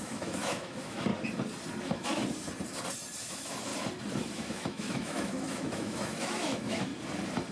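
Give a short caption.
Freight train wagons rolling past, their wheels clicking and clattering over rail joints in a steady run.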